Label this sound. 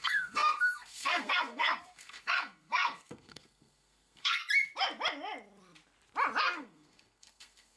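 puppy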